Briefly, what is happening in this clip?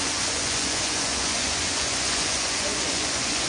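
Steady rush of fast-flowing river water churning around the boat and the wooden pilings.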